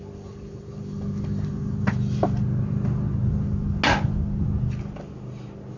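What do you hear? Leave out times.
A man breathing hard in short puffs from the effort of pushing himself upright on forearm crutches.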